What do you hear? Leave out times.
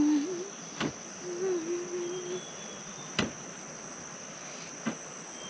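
Insects keeping up a steady high-pitched drone.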